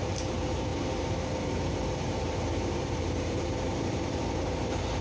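Steady motor hum with a constant tone running through it, level and unchanging throughout.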